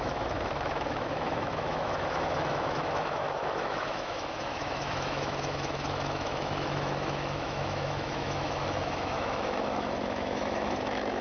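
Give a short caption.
AH-64D Apache Longbow attack helicopter flying low and close: the rapid, steady beat of its rotor blades over the hum of its engines.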